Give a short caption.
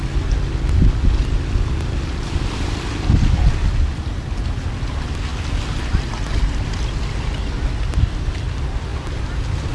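Wind buffeting the microphone: a low rumble throughout.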